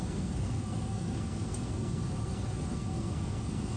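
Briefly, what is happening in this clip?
Cabin noise of a Boeing 777-300ER climbing after takeoff: its GE90 jet engines running with a deep, even rumble and a faint steady high tone over it.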